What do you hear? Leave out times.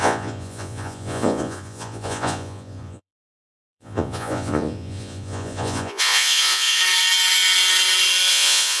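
Jigsaw with a fine blade cutting a curved line through a masonite sheet: the motor whines steadily while the blade rasps through the board.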